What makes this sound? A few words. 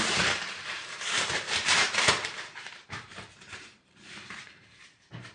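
packaging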